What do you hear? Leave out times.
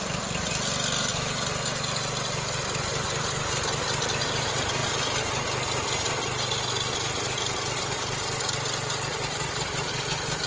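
Single-cylinder vertical-shaft lawn mower engine on a model railway track-cleaning wagon, running steadily.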